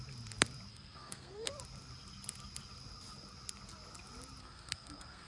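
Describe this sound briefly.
Campfire of dry twigs and sticks crackling quietly, with scattered sharp pops.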